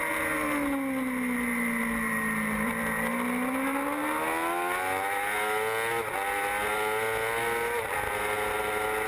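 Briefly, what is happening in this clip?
Yamaha YZF-R6's inline-four engine running at high revs on a racing motorcycle.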